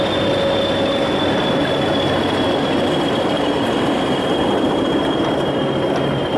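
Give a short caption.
A diesel-hauled passenger train of coaches runs into the station and past, its engine running under a long high squeal from the train's running gear.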